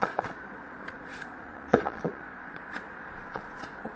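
Trading cards handled and set down on a glass tabletop: a handful of light taps and clicks, the loudest about two seconds in.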